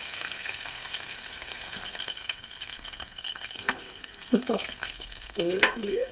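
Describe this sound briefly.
Sea anemone frying in a hot pan: a steady sizzle of hot oil.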